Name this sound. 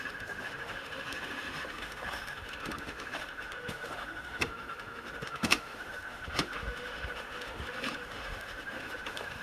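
electric motor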